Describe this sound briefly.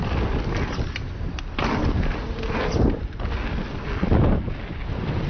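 A mountain bike riding fast down a dirt trail: steady wind noise on the camera's microphone and tyres rolling over dirt, with the clatter and knocks of the bike over bumps and jump landings scattered throughout.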